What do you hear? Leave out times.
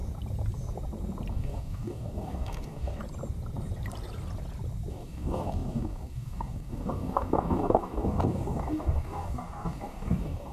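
Underwater sound: a steady low rumble and sloshing of water moving past the boat-mounted hydrophone.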